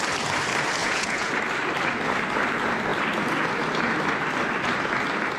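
Audience applauding, a steady mass of clapping from many hands.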